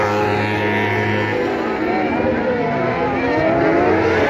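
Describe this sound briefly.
Several cross karts' high-revving motorcycle engines racing around a dirt circuit, their pitch rising and falling over and over as they accelerate and lift off for the corners.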